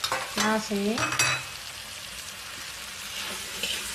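Food sizzling steadily in a hot metal wok as cooked rice is added to the frying nasi goreng ingredients. A metal spatula clanks sharply against the wok once about one and a half seconds in.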